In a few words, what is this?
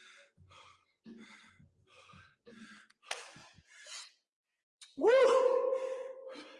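man's voice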